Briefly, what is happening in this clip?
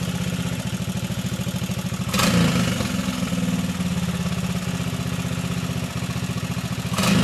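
Vintage trials motorcycle engine idling steadily.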